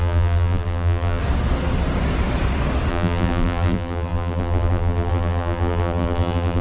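Loud, steady city street noise with a deep rumble: traffic on a street running under an elevated subway line.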